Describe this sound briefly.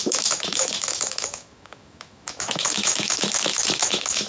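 Two marbles rattling and clicking rapidly against the inside of a jar of whipping cream shaken hard by hand to churn it into butter; the cream is still liquid, so the marbles knock about freely and loudly.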